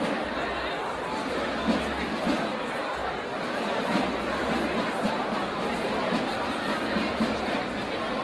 The mass is still excited by some sounds of two canons, the bells of the church are playing a tune, a marching band crosses the square in front of the church.